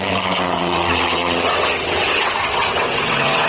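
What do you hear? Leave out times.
Propeller aircraft making a low pass.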